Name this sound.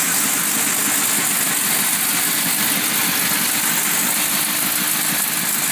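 car engine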